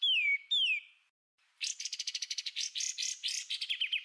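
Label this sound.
songbird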